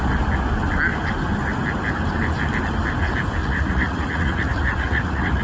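Eastern spot-billed ducklings peeping faintly in a rapid, even run of short calls, about five a second, with one louder peep about half a second in, over a low steady hum.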